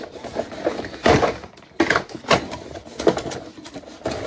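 Handling noise from small items and packaging: a handful of separate knocks and taps with light rustling between them, the loudest about a second in.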